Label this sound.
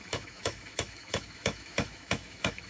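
wood strikes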